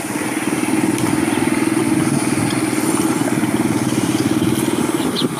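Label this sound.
engine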